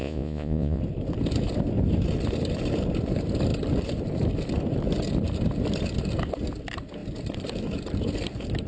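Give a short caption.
Mountain bike ridden fast down a rough dirt trail, heard from a chest-mounted camera: a loud, continuous low rumble of tyres on dirt and wind on the microphone, with scattered knocks and rattles from the bike over bumps.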